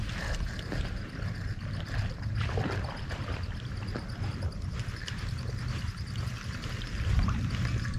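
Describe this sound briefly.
Stream water running and gurgling, with handling noise and wind on the microphone of a head-worn camera.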